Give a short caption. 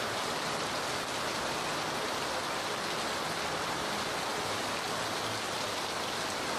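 Torrential downpour: heavy rain falling in a steady, unbroken hiss.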